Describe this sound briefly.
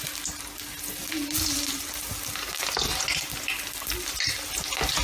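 Besan-battered cauliflower florets deep-frying in hot oil in a wok: a steady sizzle with frequent sharp crackles and pops.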